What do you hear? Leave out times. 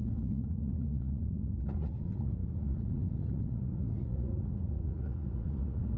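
Car engine and road noise heard from inside a moving car's cabin: a steady low drone whose engine note rises and falls a little.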